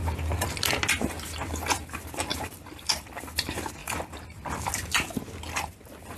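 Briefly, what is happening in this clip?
Chewing and biting of grilled pork intestine (tumbong) pulled off bamboo skewers.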